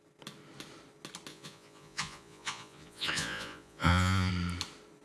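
Computer keyboard and mouse clicks, a few scattered keystrokes, as shortcuts are pressed in 3D software. About three and a half seconds in there is a short, steady low hum lasting under a second, the loudest sound here.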